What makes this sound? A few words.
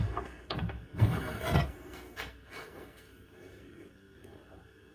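build plate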